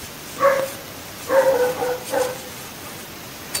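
A few faint, short animal calls in quick succession in the first half, over near silence.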